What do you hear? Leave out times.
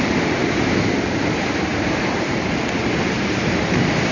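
Sea surf breaking and washing against coastal rocks, a steady rush of water.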